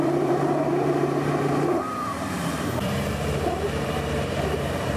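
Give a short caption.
Off-road trial 4x4 special's engine revving hard under load as it climbs a steep dirt slope.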